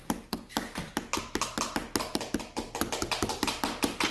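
Play-Doh rubbed back and forth on a cheese grater: quick, even scraping strokes, about five a second.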